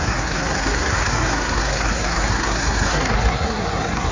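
London black cab's diesel engine idling with a steady low rumble.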